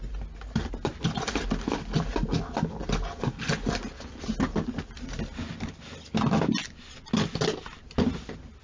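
Irregular clicking and rustling of objects and packaging being handled off camera, with two louder bumps about six and a half and seven and a half seconds in.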